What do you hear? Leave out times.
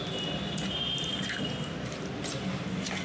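Metal spoon stirring thick semolina idli batter in a bowl: soft wet squishing with a few sharp clicks of the spoon against the bowl, scattered through the stirring.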